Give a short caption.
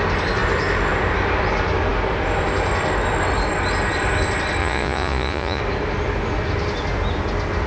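Steady outdoor background noise, a continuous low rumble without pauses, with runs of faint high chirps repeating through it.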